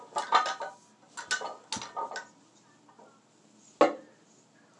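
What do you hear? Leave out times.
Clinking and rattling of metal lifting gear: a steel carabiner, loading pin and rolling grip handle knocking together over iron weight plates. Clusters of light clinks.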